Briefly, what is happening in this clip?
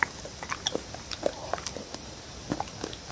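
A dog chewing and licking up soft cubes of tofu: irregular wet mouth clicks and smacks.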